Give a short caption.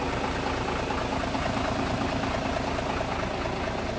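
A Mitsubishi 6D16 turbo-diesel straight-six idling steadily, with a few small clicks and knocks on top.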